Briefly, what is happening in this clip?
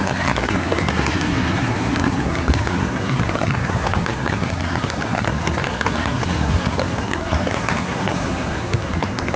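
Steady rain pattering on an umbrella, with many separate drop hits. Under it.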